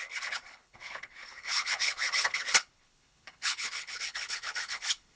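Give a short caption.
Hand file scraping in quick back-and-forth strokes along the edges of a thin steel saw-blade strip, knocking off burrs.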